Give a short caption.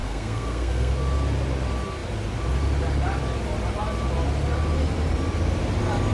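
Cummins ISM diesel engine of a 2000 Neoplan AN440A transit bus, heard from inside the cabin, pulling the bus along.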